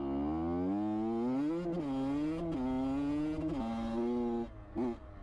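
Honda CR85's two-stroke single-cylinder engine being revved while warming up: the pitch climbs and falls back about four times, then one quick blip near the end.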